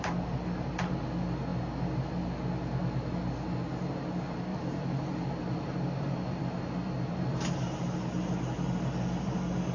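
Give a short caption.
Steady electric hum, plausibly from the refrigeration unit under a rolled-ice-cream cold plate, with three short sharp taps.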